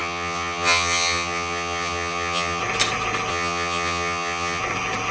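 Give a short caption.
Drill press motor spinning up and running with a steady whine as a 9/16-inch bit drills a balancing hole into the cast iron body of a lathe chuck.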